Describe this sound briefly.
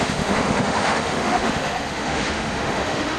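RAF Boeing Chinook HC2/3 tandem-rotor helicopter flying past close by: rapid, even rotor blade beat under a high turbine whine that slides down in pitch.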